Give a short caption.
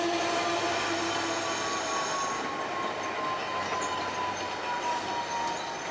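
Stainless-steel passenger coaches rolling past at the platform, with steady high-pitched wheel squeal over the rumble of the wheels.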